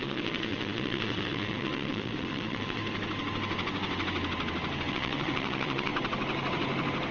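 Small car engine of a homebuilt powered-glider aircraft running steadily in flight, a fast even buzz that grows slightly louder as the plane comes in low over the runway.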